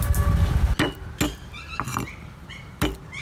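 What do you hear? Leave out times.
Cleaver chopping garlic on a thick wooden chopping board: a few separate chops.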